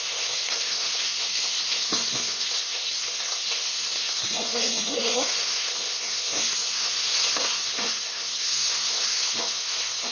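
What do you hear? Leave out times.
Oil sizzling steadily as freshly added fenugreek leaves fry with sliced onion in a non-stick kadai, while a spatula stirs and now and then knocks and scrapes against the pan.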